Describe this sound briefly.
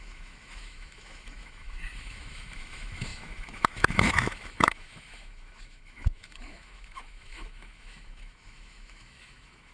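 Wind buffeting the microphone and water rushing past the hull of a Musto Skiff dinghy under sail.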